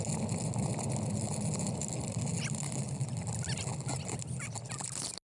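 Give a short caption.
Rumble of pram wheels rolling over a sandy gravel path, carried up through the frame into the camera mounted on the pram, with a few light knocks.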